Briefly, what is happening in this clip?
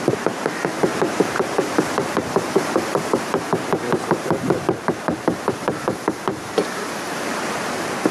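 Kitchen knife chopping raw mince on a plastic cutting board.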